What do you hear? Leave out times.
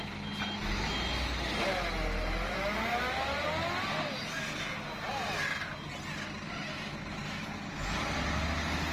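Hino FM 280 JD dump truck's diesel engine revving hard under load in surges, its pitch rising and falling, as the truck strains to pull its wheels out of deep mud ruts.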